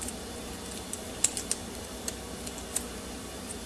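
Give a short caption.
Light, scattered metallic clicks and ticks of small Glock striker parts (skeletonized striker, striker spring and spring sleeve) handled and fitted together by hand, over a low steady hum.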